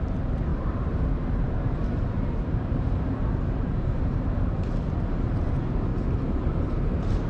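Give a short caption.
Steady background din of a large exhibition hall: indistinct crowd chatter over a continuous low rumble.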